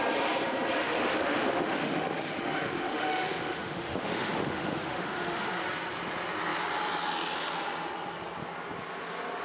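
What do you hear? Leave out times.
Airbus A320neo turbofan jet engines at climb power as the airliner climbs away overhead after takeoff: a steady jet noise with several whining tones that slowly fall in pitch.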